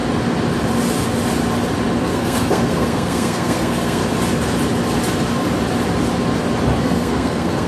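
Steady hum and noise of an electric train's onboard equipment while it stands at a station, heard inside the cab, with two light knocks partway through.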